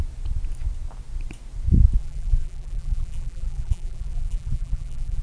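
Paint brush working on a stretched canvas: a low rumble and soft knocks from the canvas, with a few light ticks and one soft thump about two seconds in.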